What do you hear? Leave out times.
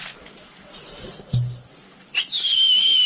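A person whistling two long notes.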